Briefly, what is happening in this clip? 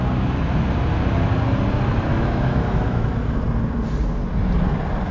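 Street traffic: motor vehicle engines running and passing.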